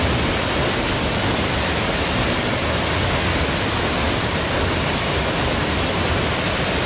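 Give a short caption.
A waterfall falling from a cliff into a rocky pool: a steady, even rush of water.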